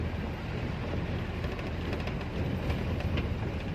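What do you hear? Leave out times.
Car driving, heard from inside the cabin: a steady low engine hum under road and wind noise, with a few faint knocks.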